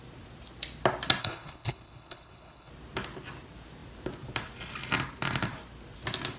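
Rotary cutter drawn through a sewn vinyl strap along an acrylic ruler on a cutting mat: a series of short, faint scrapes, with light knocks as the cutter and ruler are handled.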